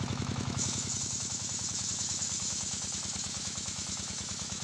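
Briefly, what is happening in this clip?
Engine-driven portable circular sawmill running with a steady rapid beat.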